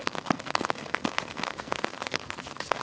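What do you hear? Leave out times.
Rain falling on a wet street and sidewalk: a steady patter made of many sharp, close drop taps.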